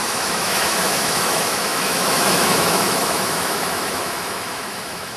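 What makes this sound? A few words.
sea surf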